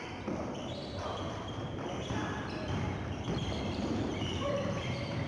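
Basketball game sounds in a gym: a ball bouncing on the court amid indistinct voices of players and spectators.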